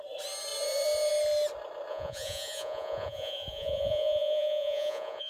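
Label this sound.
RC excavator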